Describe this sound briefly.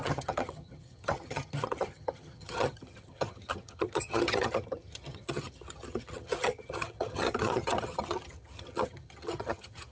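Irregular metal clanks, knocks and scrapes as an automotive AC compressor is wrestled out of a cramped engine bay, bumping against brackets, hoses and refrigerant lines.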